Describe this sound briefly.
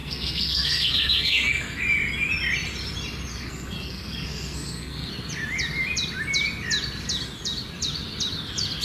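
Several birds chirping and singing, with bursts of quick, rapidly repeated trill notes, over a steady low background hum.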